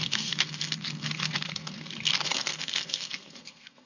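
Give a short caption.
Foil Pokémon booster-pack wrapper crinkling as it is torn open.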